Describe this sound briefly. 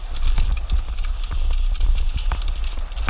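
Mountain bike riding down a rocky dirt trail: tyres crunching over dirt and stones.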